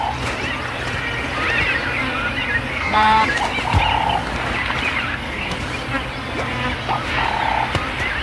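Wild birds calling and chirping, with a short flat whistle-like note repeated three times, about every three and a half seconds, and one brief harsher rising call about three seconds in.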